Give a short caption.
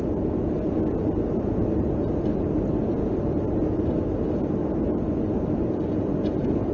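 Steady low rumble of room noise in a large studio hall, even throughout with no distinct events.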